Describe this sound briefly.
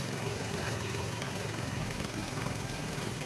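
Small gasoline engine on a floating gold dredge running steadily, driving the dredge's water pump, over the rush of stream water and the sluice outflow splashing.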